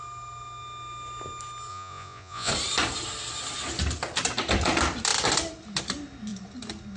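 Plastic LEGO robot parts clicking, knocking and rattling as the robot is picked up by hand and its attachment changed, starting about two and a half seconds in. Before that only a faint steady high tone.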